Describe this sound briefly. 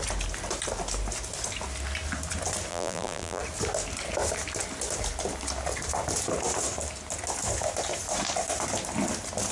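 Month-old Hungarian vizsla puppies eating dry kibble from stainless steel bowls: a continual run of small crunches and clicks as food and teeth knock against the metal.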